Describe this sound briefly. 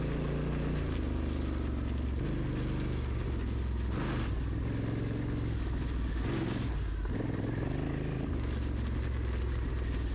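Honda Africa Twin CRF1100's parallel-twin engine running loud as the motorcycle is ridden off-road, its pitch rising and falling with the throttle.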